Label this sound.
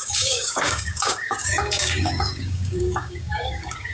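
water filter housing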